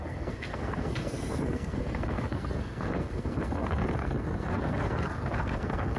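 Wind buffeting the microphone over the road and engine rumble of a moving camper van, a steady low roar with irregular gusts.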